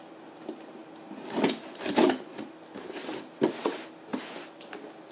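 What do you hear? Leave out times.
Folding knife slitting packing tape along the seams of a cardboard box.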